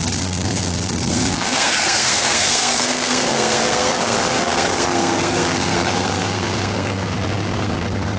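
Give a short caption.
Chevrolet drag car's engine running at the starting line with several sharp revs.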